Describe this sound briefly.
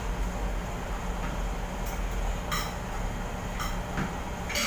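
Spoons and forks clinking against plates as people eat.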